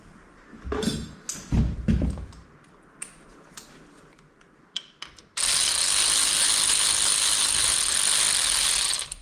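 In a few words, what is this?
power ratchet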